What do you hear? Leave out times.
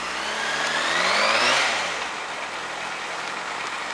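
Yamaha FZ6 S2's four-cylinder engine pulling the bike along.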